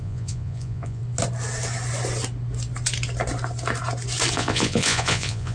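Plastic shrink-wrap on a product box being slit and torn off. It crackles and crinkles in short bursts, then gives a longer, louder tearing rustle near the end.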